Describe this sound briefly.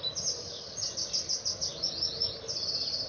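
Eurasian wren singing.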